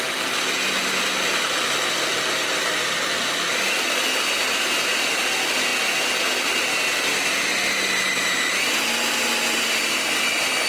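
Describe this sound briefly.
Countertop blender running, pureeing peeled boiled potatoes.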